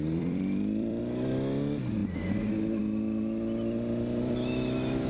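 Honda CBR1000RR's inline-four engine accelerating from a stop. The revs climb, drop at a gear change about one and a half seconds in, then rise again more slowly in the next gear.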